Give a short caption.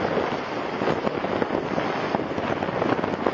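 Wind blowing across the microphone in a steady rush, with four louder gusts of buffeting.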